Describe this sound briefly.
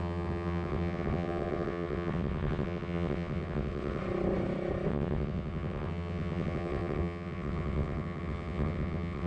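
Motorcycle engine running while riding on the road, its note shifting up and down with the throttle.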